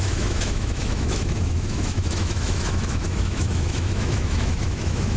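Double-stack intermodal container well cars rolling past, a steady low rumble of steel wheels on the rails.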